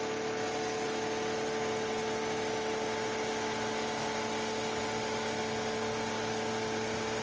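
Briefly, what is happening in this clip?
John Deere 7500 self-propelled forage harvester running while chopping maize for silage.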